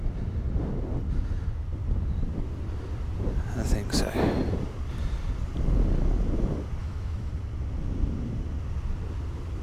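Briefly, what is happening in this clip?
Wind rushing over the microphone of a paramotor gliding with its engine out: a loud, steady low rumble of airflow with no motor running.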